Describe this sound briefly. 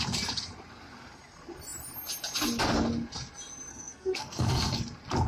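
Automated side-loader garbage truck's mechanical arm emptying wheeled trash carts: several loud bangs and clatters as the carts are tipped and shaken against the hopper, with brief high squeals, over the truck's running engine.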